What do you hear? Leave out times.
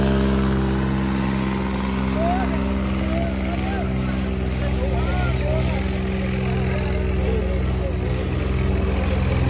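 New Holland tractor's diesel engine running at a steady speed while dragging a leveller over the dirt arena.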